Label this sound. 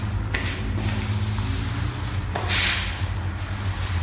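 grout float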